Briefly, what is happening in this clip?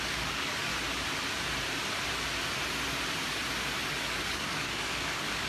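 Steady rushing roar of industrial plant machinery and moving air.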